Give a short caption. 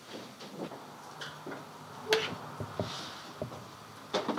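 Metal spoon clinking and scraping against a porcelain dish while yogurt is scooped out and spooned over a plate: scattered light clicks.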